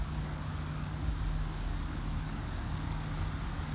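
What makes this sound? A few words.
ambient noise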